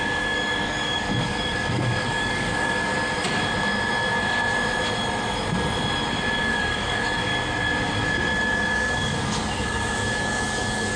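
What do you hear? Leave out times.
Steady hum of running machinery with a constant high whine, broken by a few light knocks.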